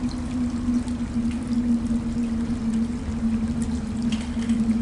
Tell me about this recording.
I recorded it next to Boulder Creek Path.